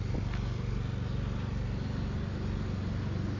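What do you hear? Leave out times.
Riding noise from a camera mounted on a cyclocross bike: knobby tyres rolling through sand, drivetrain rattle and wind over the microphone, steady throughout with a low hum beneath.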